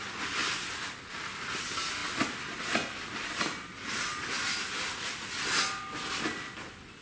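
Cloth shop rag wiping the inside of a metal bellhousing: a series of irregular rubbing and scrubbing strokes.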